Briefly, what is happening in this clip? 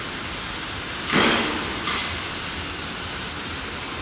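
Factory workshop background noise.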